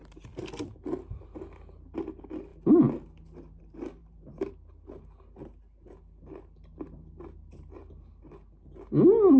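A person chewing a bite of honey-and-peanut nougat, short crunchy chews at about two to three a second. The plastic wrapper crinkles at the start.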